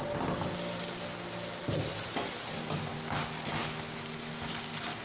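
The glass lid is lifted off a nonstick pan, then a spatula stirs a thick onion, tomato and cashew masala with a faint sizzle and several scraping clicks against the pan. The water added earlier has cooked off.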